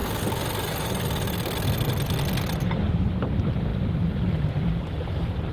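Wind buffeting the microphone on a sailing yacht under sail, a steady low rumble over the wash of water along the hull.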